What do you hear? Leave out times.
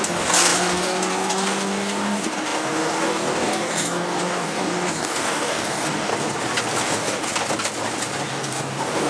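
Lancia Delta HF Integrale 16v's turbocharged 2.0-litre four-cylinder engine, heard from inside the cabin, revving up and dropping back again and again through the gear changes at full stage pace. It runs on only 1.1 bar of turbo boost. Gravel clatters and crackles off the tyres and underbody throughout.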